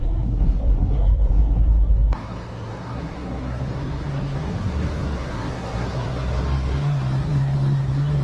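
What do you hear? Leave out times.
A four-wheel drive's engine pulling steadily through a river crossing, with water splashing and washing around it.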